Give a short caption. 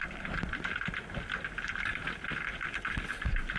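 Underwater ambience through an action camera's housing: a steady hiss with many irregular small clicks and crackles.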